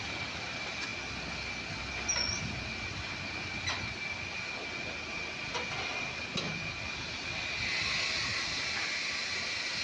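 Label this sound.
crane engine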